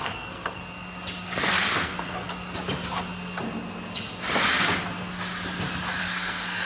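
HM HSP-6 K-cup capsule filling and sealing machine running: a steady hum with light mechanical clicks, broken twice by a loud half-second hiss of released air that comes about every three seconds with the machine's cycle.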